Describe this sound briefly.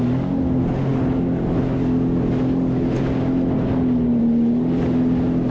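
2020 Sea-Doo Fish Pro personal watercraft's Rotax 1630 ACE three-cylinder engine running at a steady cruising pace.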